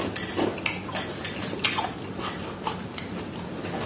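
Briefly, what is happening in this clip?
Close-up eating sounds: irregular chewing and biting with many short, sharp clicks and soft wet smacks, as grilled fish and raw green vegetables are eaten by hand.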